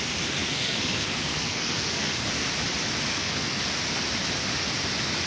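Steady, even hiss of falling monsoon rain and rushing water, with no breaks or distinct events.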